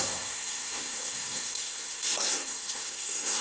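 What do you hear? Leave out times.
Chicken pieces sizzling in oil and sauce in a steel kadai while a steel spatula stirs them.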